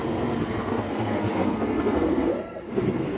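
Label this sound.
rushing water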